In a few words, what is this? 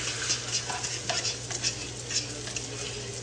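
frying sausage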